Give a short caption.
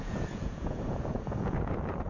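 Wind buffeting the microphone of a camera on a moving motorcycle, a dense, steady low rumble, with the motorcycle's engine and road noise underneath.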